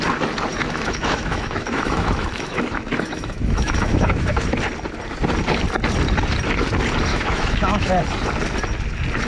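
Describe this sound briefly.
Mountain bike descending a rocky, overgrown singletrack: a continual clatter and rattle of the bike over rocks, with brush scraping against the bike and rider.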